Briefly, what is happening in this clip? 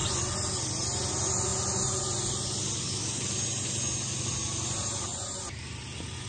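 Small toy quadcopter drone's electric motors and propellers running steadily as a hiss-laden whir.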